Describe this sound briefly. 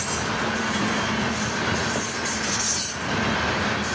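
Loaded coal hopper cars of a freight train rolling past: a steady rumble of steel wheels on rail.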